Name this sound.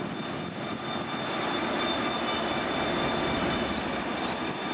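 train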